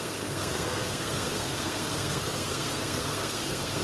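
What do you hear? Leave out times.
Heavy rain falling steadily on a paved street and parked cars, a continuous even hiss of rain that does not let up.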